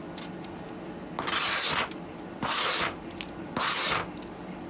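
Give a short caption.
A sheet of paper drawn across a freshly sharpened curved steel blade, slicing it.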